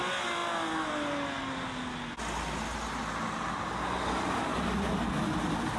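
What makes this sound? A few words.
sports car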